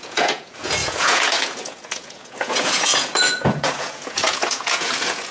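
Glass bottles and metal junk clinking and clattering as a cluttered pile of debris is shifted, starting under half a second in, with a short ringing clink about three and a half seconds in.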